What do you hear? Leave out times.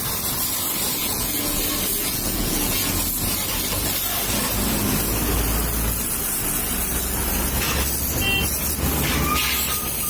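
High-pressure water jet from a pressure washer nozzle hissing steadily as it sprays and splatters against a motorcycle's body, engine and front wheel.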